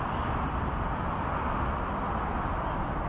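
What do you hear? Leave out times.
Steady low rumble of road traffic, with no distinct events.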